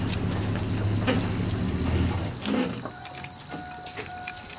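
Insects, crickets by the sound of it, singing a steady high-pitched drone, over a low hum that stops about halfway through.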